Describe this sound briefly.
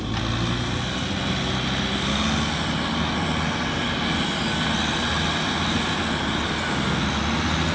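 Kubota tractor's diesel engine running under load, pulling a trailer full of rice sacks through wet field mud.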